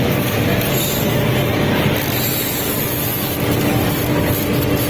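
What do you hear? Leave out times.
A steady workshop din with a continuous hum under it, and the dense rattle and clink of coiled glass bangles being handled and rubbed against one another.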